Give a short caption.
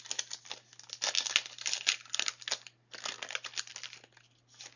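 Plastic wrapping being crinkled and torn, in two long spells of handling.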